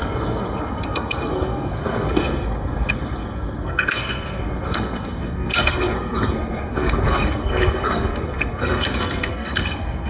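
Scattered metal clicks and clinks as a steel band clamp is fitted and screwed tight around the neck of a dumpling machine's stainless steel hopper, the sharpest click about four seconds in.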